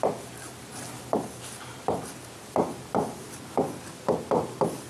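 A stylus tapping and writing on a large touchscreen display: a series of short, sharp taps as each pen stroke lands, coming closer together toward the end.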